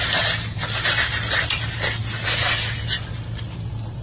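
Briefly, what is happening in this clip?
Snow crab legs being picked apart by hand: scattered sharp clicks and crackles of shell.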